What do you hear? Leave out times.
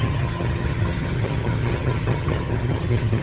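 Freight train passing over a street grade crossing.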